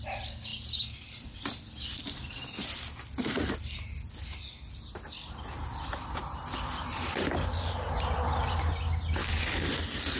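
Cardboard box being cut and pulled open by hand: rustling and scraping of cardboard and packing tape, with a few sharp snaps, the loudest about three and a half and seven and a half seconds in.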